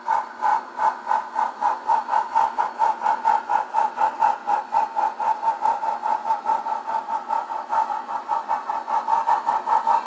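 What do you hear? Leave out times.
Sound-equipped On30 model steam locomotive playing steam exhaust chuffs through its small speaker.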